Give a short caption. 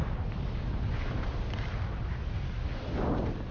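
Wind buffeting an action camera's microphone as a skier goes downhill at speed, a steady low rumble, with the hiss and scrape of skis on packed snow.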